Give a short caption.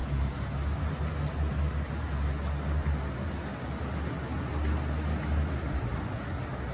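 Street traffic on a busy city avenue: a steady noise of passing cars with a low engine rumble throughout.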